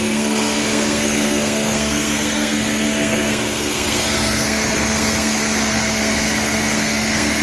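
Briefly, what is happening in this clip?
Pressure washer running steadily: the pump motor hums under the hiss of the water jet striking floor tiles.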